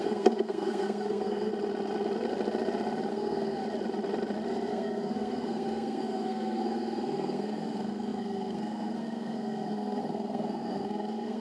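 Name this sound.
motorcycle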